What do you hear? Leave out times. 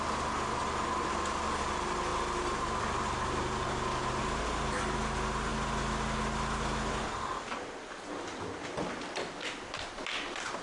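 Toyota Carina car engine running as the car pulls in.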